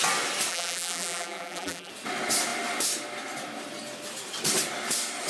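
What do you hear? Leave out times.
Automatic drilling and tapping machine working brass pressure-gauge parts: motors run while pneumatic cylinders let off air in repeated loud hisses. Sharp clicks and knocks come from the moving fixtures.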